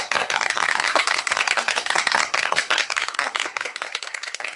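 Applause: many hands clapping in a dense, steady patter that starts suddenly and cuts off abruptly just before the end.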